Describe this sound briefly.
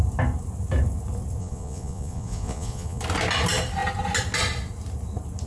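Kitchen clatter of dishes and utensils: scattered light knocks and clinks.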